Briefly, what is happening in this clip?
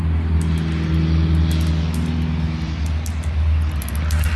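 An engine running steadily.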